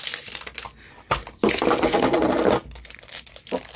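Toy packaging crinkling and tearing as it is opened by hand, with a sharp click about a second in and the loudest rustling just after it.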